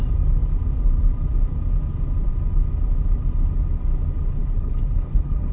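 Steady low rumble of a car heard from inside its cabin as it rolls slowly.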